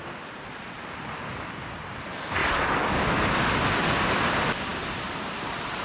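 Sea waves washing on a beach, with wind on the microphone. About two and a half seconds in, a much louder rush of noise lasts about two seconds and then cuts off sharply.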